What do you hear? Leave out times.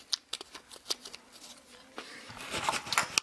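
Close handling noises: scattered small clicks and paper rustling.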